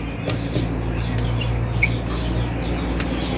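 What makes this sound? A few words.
rooster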